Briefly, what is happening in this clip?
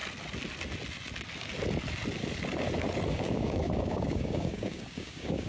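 Schwinn mountain bike rolling across gravel, its knobby tyres crunching and rumbling, with wind buffeting the bike-mounted microphone.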